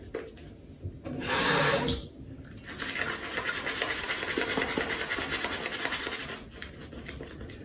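Shaving brush rubbing lather over two days of beard stubble: a soft, scratchy brushing of quick strokes. There is a brief louder swish about one and a half seconds in, and steadier brushing from about three seconds to near the end.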